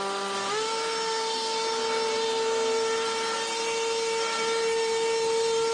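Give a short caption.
Petrol brush cutter running at high revs while cutting dense overgrown grass. Its pitch sags and recovers several times under load.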